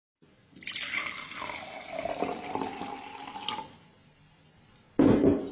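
Water poured from a glass pitcher into a stemmed glass, splashing and trickling for about three seconds. Just past five seconds in comes a short, loud thump, the loudest sound.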